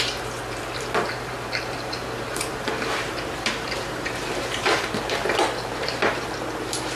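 Eating sounds: a plastic fork clicking and scraping against a clear plastic food tray, about seven sharp clicks spread over several seconds, with soft chewing between them.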